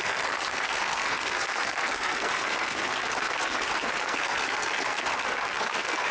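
A large seated audience applauding steadily, many hands clapping at once.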